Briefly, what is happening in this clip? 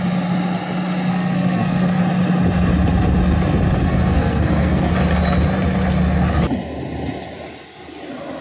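Heavy diesel earthmoving machinery running, bulldozer and dump truck engines, a steady low hum with a deeper engine note that comes and goes and a few knocks.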